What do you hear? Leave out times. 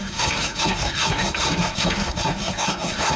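Spokeshave shaving a wooden decoy blank in rapid, repeated short strokes, each a dry scrape of the blade across the grain.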